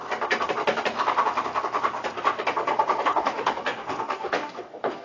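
Garlic cloves rattling fast inside a small plastic Tupperware container as it is shaken hard to knock off their papery skins. The rattle dies away about five seconds in.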